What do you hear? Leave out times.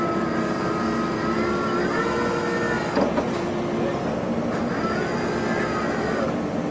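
An 8.5-tonne Kubota excavator's diesel engine running steadily, with hydraulic whine rising and falling as the tiltrotator and grapple are worked. There are a few short knocks.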